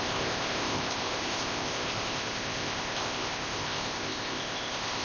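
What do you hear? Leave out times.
Heavy rain falling steadily as a dense, even hiss, with a low steady hum underneath.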